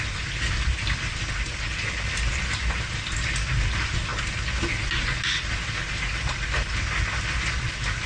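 Fish frying in hot oil, a steady sizzle and crackle like rain, with a few sharp taps, the loudest just past halfway.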